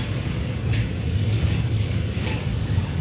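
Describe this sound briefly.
Norfolk Southern double-stack intermodal train rolling past.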